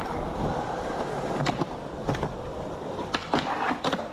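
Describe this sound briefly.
Skateboard wheels rolling over rough concrete with a steady rumble, broken by several sharp clacks of the board being popped and landing.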